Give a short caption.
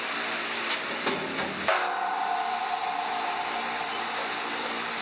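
Haas TM-2 CNC toolroom mill running, a steady mechanical hum with several tones.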